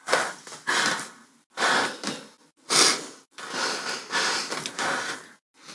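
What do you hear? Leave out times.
A woman sobbing softly: a run of shaky, breathy sobs and sighs, separated by short pauses.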